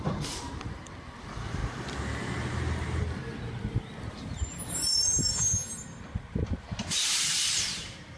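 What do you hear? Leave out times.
Recycling truck's diesel engine running as it pulls up and stops.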